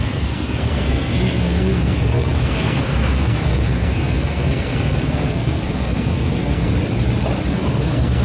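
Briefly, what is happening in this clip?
Wind buffeting the microphone: a steady low rumble.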